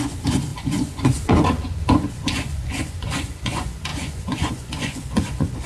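Screwdriver turning a cross-head screw in a plastic under-bumper panel, a run of short scraping clicks several times a second with one louder click about a second in, as the screw is backed out.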